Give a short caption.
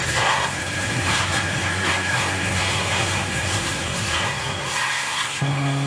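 A fire engine's engine and pump running with a steady hum.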